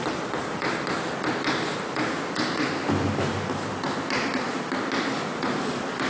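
Chalk writing on a chalkboard: a string of sharp, irregular taps and short scratches, a few a second, as symbols and arrows are drawn.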